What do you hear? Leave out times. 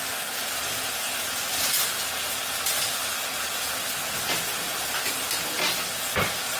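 Curry chicken sizzling in a covered pot: a steady hiss broken by a few sharp pops.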